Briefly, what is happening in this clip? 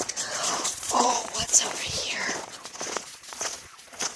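Footsteps and running dog paws crunching and rustling through dry fallen leaves, a steady patter of small crackles.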